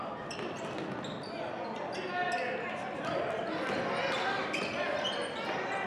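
Basketball bouncing and sneakers squeaking on a hardwood gym floor, with repeated sharp bounces and several brief high squeaks over a constant murmur of crowd voices echoing in the gym.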